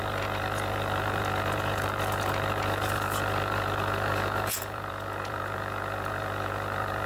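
Aquarium air pump humming steadily as it blows air into a homemade cold smoke generator, with one sharp click of a lighter about four and a half seconds in.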